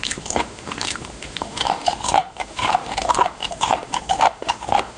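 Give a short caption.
Close-miked chewing of soft, wet food.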